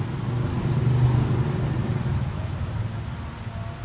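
Low rumble of a passing road vehicle's engine, swelling about a second in and then fading.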